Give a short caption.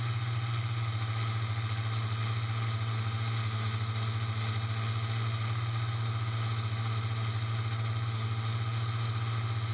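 Quadcopter's electric motors and propellers droning steadily while it hovers, picked up by the GoPro mounted on the craft itself.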